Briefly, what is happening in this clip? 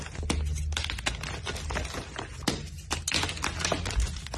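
Hands crushing blocks of dyed reformed gym chalk: a run of irregular crisp crunches and crumbles as pieces break off and powder is squeezed between the fingers.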